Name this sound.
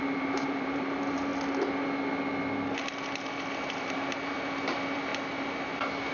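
welder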